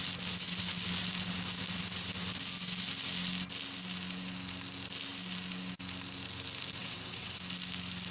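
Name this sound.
frying food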